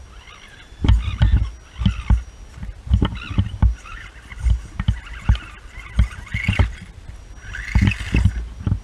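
Radio-controlled scale crawler climbing over a mossy tree stump: irregular knocks, scrapes and rustling of its tyres and chassis on bark and moss, with a thin high whine at times and a longer rasping stretch about seven seconds in.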